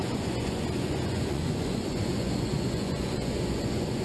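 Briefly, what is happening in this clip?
Steady loud rush of air streaming over a glider's canopy and fuselage in flight, an even noise with no change in it.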